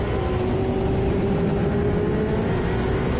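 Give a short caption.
Supercharged V8 engines at wide-open throttle in a highway roll race, pitch climbing through the pulls under heavy wind noise.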